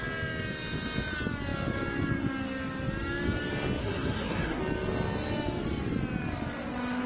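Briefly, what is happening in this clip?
Raptor 50 SE V2 nitro RC helicopter in flight: its two-stroke glow engine and rotor running at high speed in idle-up, the note rising and falling repeatedly as it manoeuvres. Its tuned pipe is loose, and the engine is running hot.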